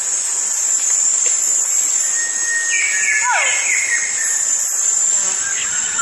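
Steady high-pitched insect chirring, like crickets, with a short falling animal call about halfway through.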